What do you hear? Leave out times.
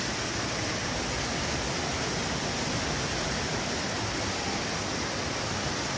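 Water cascading over a weir into a brick-lined channel: a steady, unbroken rush.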